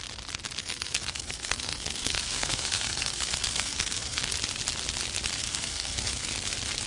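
Dry grass burning in a prescribed fire: a dense crackle of many small pops, growing louder about one and a half to two and a half seconds in as the flames take hold.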